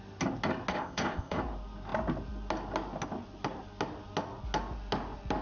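Small hammer nailing hand-forged iron hinge straps to a wooden chest lid: a quick run of sharp blows, about three a second, in short bursts with brief pauses.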